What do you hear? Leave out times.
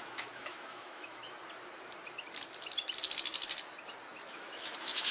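European goldfinches feeding at a seed table: short high chirps and scattered sharp clicks of sunflower seeds being pecked and cracked.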